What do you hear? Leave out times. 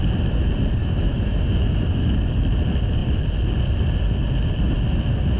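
Motorcycle at a steady cruise: constant wind rush over the bike-mounted microphone, loudest in the low range, over an even engine and road drone with a steady higher whine.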